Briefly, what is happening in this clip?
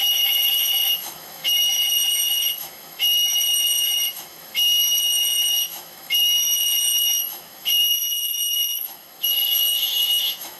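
CNC lathe cutting a brass workpiece.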